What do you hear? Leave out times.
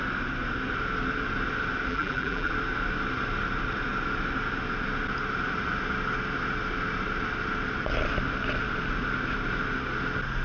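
Boat engine running steadily under wind noise.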